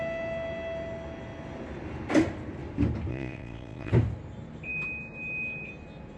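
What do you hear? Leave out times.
Door-closing sequence on a TTC Flexity streetcar.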